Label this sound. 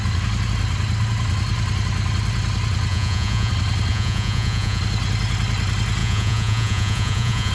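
motorcycle engine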